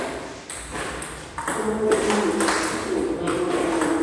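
Table tennis rally: the plastic ball clicks sharply off the paddles and the table, a hit or bounce about every half second.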